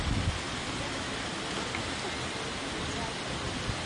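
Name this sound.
wind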